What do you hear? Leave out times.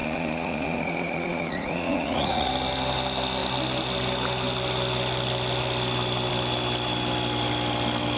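RC model boat's outboard motor running flat out on the water: a steady high whine that dips briefly.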